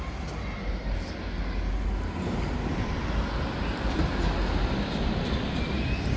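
Low rumble of passing street traffic, growing slowly louder.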